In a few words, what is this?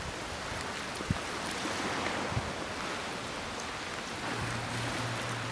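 waves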